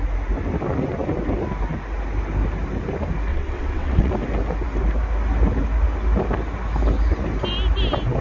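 Wind buffeting the microphone from a moving car, over a steady low rumble of the car and road.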